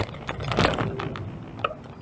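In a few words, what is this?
bicycle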